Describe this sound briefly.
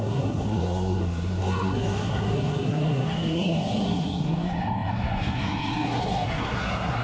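Turbocharged Mazda Miata's engine revving up and down hard through a tandem drift, with tyres squealing and skidding on concrete.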